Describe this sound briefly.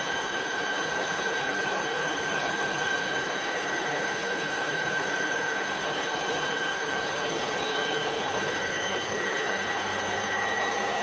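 Helicopter in flight heard from inside the cabin.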